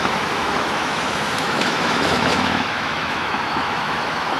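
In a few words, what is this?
diesel locomotive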